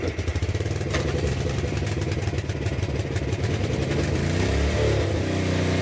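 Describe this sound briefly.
Tecumseh OHM110 four-stroke, single-cylinder engine on a portable generator being pull-started after a fuel-system and carburetor repair.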